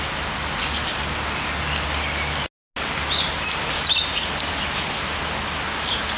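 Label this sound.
songbird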